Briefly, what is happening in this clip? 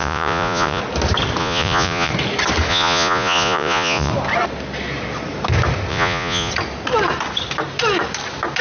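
Table tennis play: a string of quick, sharp clicks as the ball strikes the paddles and the table, with crowd voices in the background.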